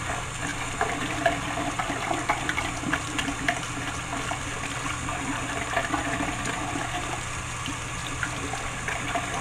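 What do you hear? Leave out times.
Water running steadily from a tap into a bathroom sink, with small wet ticks and splashes as a makeup brush is scrubbed against a ridged silicone cleaning mat.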